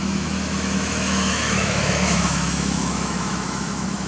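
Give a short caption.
Road traffic.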